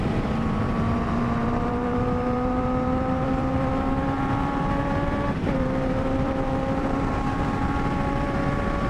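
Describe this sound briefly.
Honda CBR650 inline-four engine pulling at highway speed.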